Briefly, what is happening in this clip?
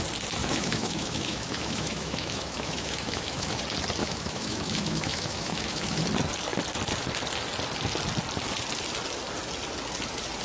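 Steady rain falling, with many individual drops hitting close by.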